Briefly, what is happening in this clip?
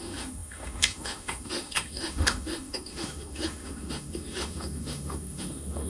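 Close-up crunching and chewing of raw cucumber.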